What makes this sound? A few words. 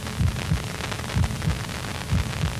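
heartbeat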